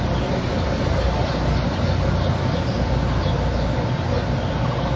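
Steady hum of distant city road traffic with no distinct events.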